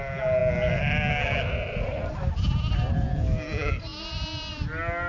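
Lambs bleating repeatedly: a string of five or six high calls, one after another and some overlapping, over a low rumble.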